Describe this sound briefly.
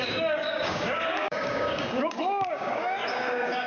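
Live sound of a basketball game on a hardwood gym floor: the ball bouncing, sneakers squeaking, and players' voices calling out.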